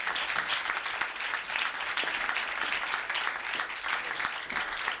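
Audience applauding, many hands clapping in a dense, even patter.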